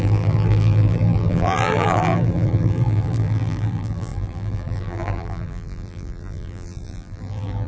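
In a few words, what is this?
engine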